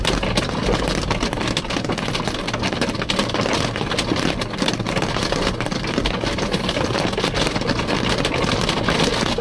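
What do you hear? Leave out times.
Steady rain falling on window glass, heard as a dense run of small drop impacts over a low, steady rumble.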